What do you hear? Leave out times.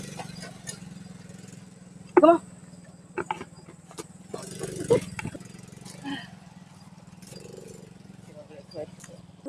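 Small youth ATV's engine running steadily at low revs as it is ridden across a grassy yard, with a few brief calls from people nearby.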